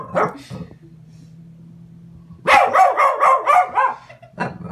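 Boston terrier barking and yowling in rapid, pitched, almost talking outbursts: a short flurry at the start, a longer run of about a second and a half from near the middle, and more starting near the end. A quieter low steady drone fills the pause between them.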